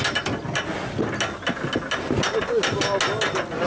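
Steel cattle crush rattling and clanking, a quick run of sharp metal knocks, as a cow held in its head yoke shifts and is let out.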